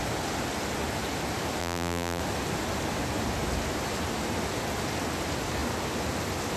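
Heavy rain pouring down steadily: a dense, even hiss that holds at the same level throughout.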